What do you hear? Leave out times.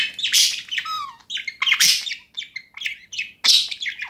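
Budgerigar warbling.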